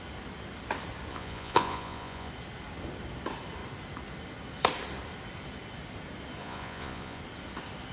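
Tennis rally on a hard court: sharp strikes of racket on ball, two loud ones from the near player about one and a half and four and a half seconds in, with fainter hits and bounces from the far end of the court, over a steady background noise.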